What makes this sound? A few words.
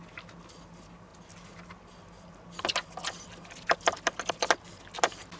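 spoon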